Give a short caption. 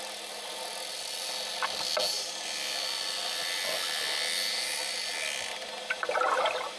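Water heard from underwater.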